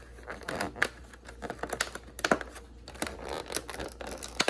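Clear plastic clamshell takeout container being pried open by hand: the thin plastic lid crackles and snaps in a string of irregular sharp clicks.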